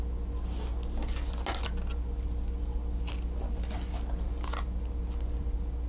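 Tarot cards being handled, turned face up and laid down on a cloth-covered table: soft slides and taps, with a sharp card snap about one and a half seconds in, over a faint steady hum.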